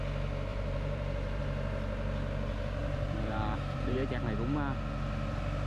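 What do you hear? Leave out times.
Diesel engine of a Sumitomo S265F2 long-reach excavator running steadily under working load as the boom swings and digs.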